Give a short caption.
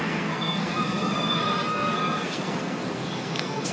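City bus engine running as the bus pulls away from the stop.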